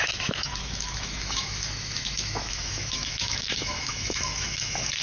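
Water from a hose wand running into a horse's mouth, with irregular wet clicks and crackles as the horse mouths the wand, over a faint steady hiss.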